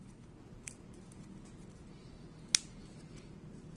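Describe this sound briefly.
Foam 3D puzzle pieces handled and pressed into slots in a foam base: scattered light clicks, scrapes and rustles, with a few sharper clicks.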